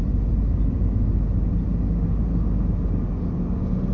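Steady low rumble of a car heard from inside the cabin, the road and engine noise of the car in motion.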